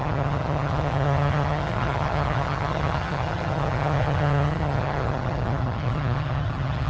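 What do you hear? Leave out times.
BMW 318's four-cylinder engine, heard from a camera mounted behind the car as it drifts on ice.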